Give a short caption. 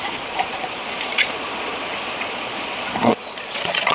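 Firewood logs dropped one at a time into a wheelbarrow tub.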